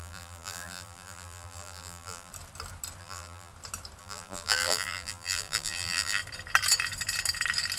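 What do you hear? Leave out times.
Teaspoon stirring in a glass tea cup on a metal saucer. A few light clicks come first.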